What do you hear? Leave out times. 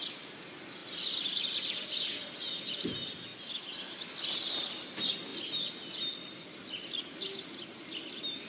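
Birdsong: many small birds chirping and twittering over a steady background noise.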